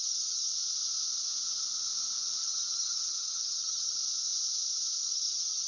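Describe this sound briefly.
Dense chorus of periodical cicadas (the 2013 Brood II 17-year emergence) calling together: a loud, steady, high-pitched hiss-like din with a lower droning buzz underneath, unbroken throughout.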